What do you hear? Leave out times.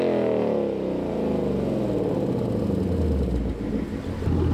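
2019 Ford Mustang GT's 5.0 L V8 revved in place through a Roush axle-back exhaust.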